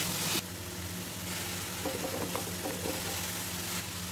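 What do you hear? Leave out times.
Chicken, potato and carrot pieces sizzling in oil in a metal wok while being stirred with a spatula. The spatula scrapes and knocks against the pan now and then, over a steady low hum.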